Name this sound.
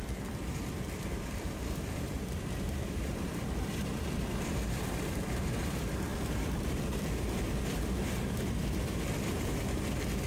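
vehicle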